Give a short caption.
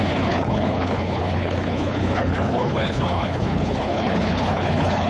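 Semi-truck diesel engine idling steadily, heard from inside the cab.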